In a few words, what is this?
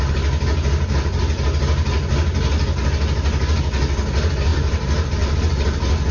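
V8 engine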